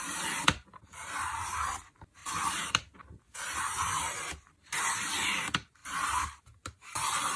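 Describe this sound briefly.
Sliding paper trimmer cutting printed photos.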